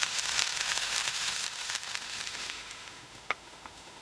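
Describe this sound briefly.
Shredded hash browns sizzling and crackling in bacon grease in a skillet over a campfire.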